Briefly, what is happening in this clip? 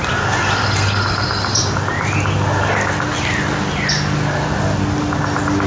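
Wild birds singing and calling: repeated rising chirps, fast trills and short high notes, over a steady low hum.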